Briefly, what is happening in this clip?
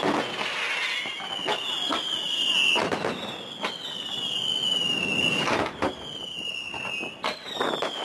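Fireworks display: a rapid, irregular series of bangs.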